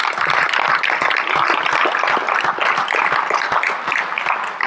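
Audience applauding: many hands clapping, scattered and dense.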